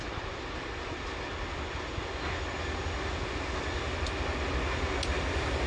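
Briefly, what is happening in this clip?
Narrow-gauge freight train with GE diesel-electric locomotives passing.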